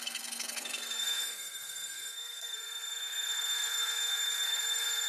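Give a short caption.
Table saw running and cutting plywood: a steady whine with the noise of the cut.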